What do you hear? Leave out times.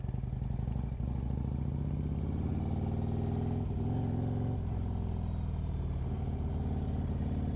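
Harley-Davidson Street Glide's V-twin engine pulling away.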